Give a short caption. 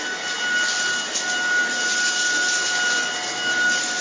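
Tineco A10 Hero cordless stick vacuum switched on at max power.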